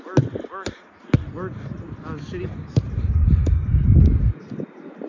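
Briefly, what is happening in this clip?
Soccer balls being passed back and forth on artificial turf: repeated sharp thuds of boot striking ball. A low rumble of wind on the microphone comes and goes in several stretches.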